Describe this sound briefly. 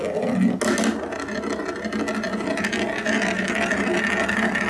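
A marble rolling and clattering through a marble run of wooden tracks and cut plastic bottles: rattling along wooden chutes, with many sharp clicks and knocks as it drops and hits bends.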